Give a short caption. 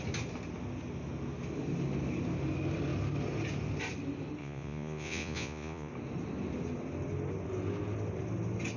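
Trolleybus cabin while riding: the low hum and rumble of the running trolleybus swells and eases with speed, with frequent sharp knocks and rattles.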